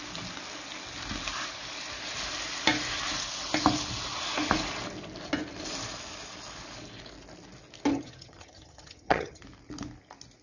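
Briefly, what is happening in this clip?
Hot water poured into a stainless steel pan of frying vegetables and potatoes, hissing and sizzling steadily.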